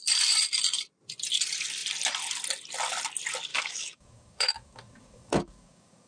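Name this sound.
spatula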